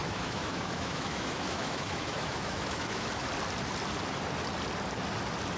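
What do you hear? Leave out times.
Steady rushing of a fast-flowing stream tumbling over rocks.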